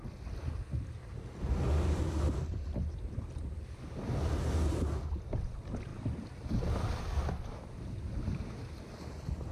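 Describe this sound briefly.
Wind buffeting the microphone with a heavy low rumble, while water rushes and slaps against the hull of a Hobie Mirage Adventure Island under way.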